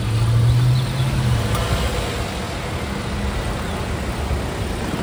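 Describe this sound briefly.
A car driving slowly past close by.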